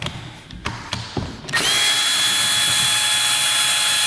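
Cordless electric screwdriver with a No. 1 Phillips bit backing a screw out of a plastic e-bike battery case. A few small clicks and taps come first; then, nearly two seconds in, the motor starts and runs with a steady, even whine.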